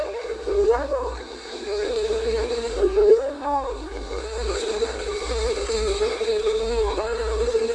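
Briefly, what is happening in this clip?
Men's voices calling out in short, rising-and-falling bursts over a steady droning hum, heard through a camcorder tape re-recorded off a TV.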